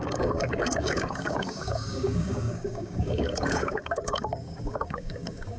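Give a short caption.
Scuba diver's exhaled bubbles rushing from the regulator, heard underwater.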